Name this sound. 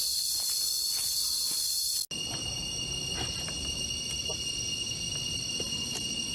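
insects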